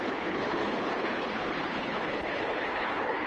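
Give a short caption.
Panavia Tornado GR1's twin RB199 turbofan engines at takeoff power as the jet rolls down the runway and lifts off: loud, steady jet noise.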